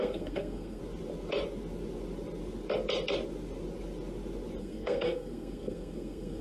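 Wooden whack-a-mole cat toy clacking as a cat paws its levers and the toy mice pop up and drop back into their holes: a scattering of short, sharp wooden knocks, some in quick pairs.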